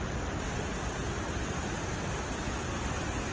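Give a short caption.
Tännforsen waterfall in full flow: a steady, dense rush of falling water that does not let up.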